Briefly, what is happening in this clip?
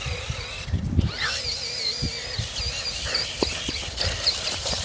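Toy RC car's motor whining at a high pitch as it drives, the pitch wavering up and down.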